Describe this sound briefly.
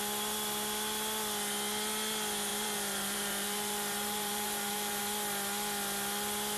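Stihl two-stroke chainsaw running at high revs as it cuts into a log.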